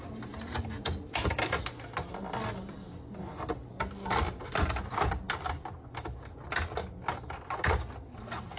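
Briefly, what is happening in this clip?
Irregular clicks, taps and knocks of a screwdriver against the plastic parts of an opened Epson L3150 inkjet printer as it is worked on by hand.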